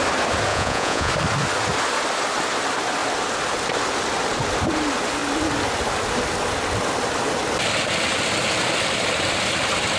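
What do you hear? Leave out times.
Water pouring from the spouts of a stone village fountain and running off, a steady splashing rush.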